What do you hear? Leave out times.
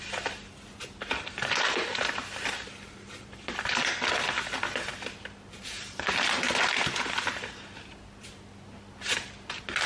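A spoon scooping granulated erythritol out of a plastic pouch and tipping it into a mixing bowl.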